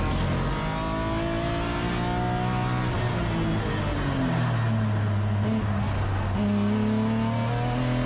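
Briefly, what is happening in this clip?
BMW E36 M3 race car's straight-six engine at racing pace, heard from inside the stripped cockpit.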